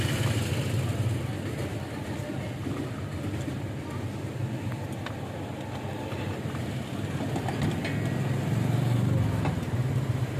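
Steady low rumble of motor traffic and an idling engine, with a single sharp click about seven and a half seconds in.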